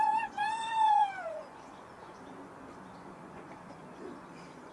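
A loud animal call in two parts, the second longer and arching up then down in pitch, over in under two seconds. After it comes a quiet outdoor background with a low steady hum.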